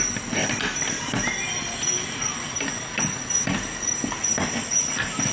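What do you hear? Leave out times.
Multi-tool can opener levering and cutting its way around the rim of a metal can lid.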